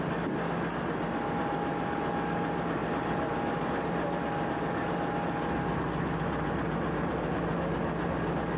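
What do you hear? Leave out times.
GE Genesis diesel locomotives (Amtrak P42DC and P40DC) running right alongside, a steady engine drone with a constant hiss.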